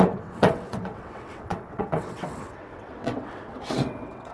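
Metal clunks and knocks from a steel pizza oven insert as its lid is tugged and rattled, held shut by a metal shipping band: about six irregular knocks, some with a short metallic ring.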